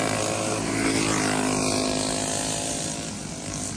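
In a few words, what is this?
racing kart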